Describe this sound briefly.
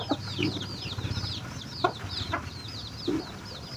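A brood of young chicks peeping without pause in quick, high, falling chirps, while a mother hen clucks in short low notes among them.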